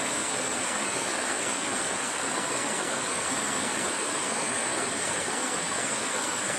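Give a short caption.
Small mountain stream splashing down a short rocky cascade, a steady rush of water, with a steady high-pitched hiss on top.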